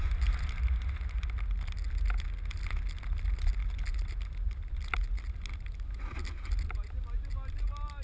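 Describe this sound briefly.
Wind buffeting the camera microphone over the steady hiss of a splitboard sliding through fresh powder snow.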